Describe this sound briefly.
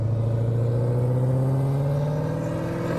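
A car engine accelerating.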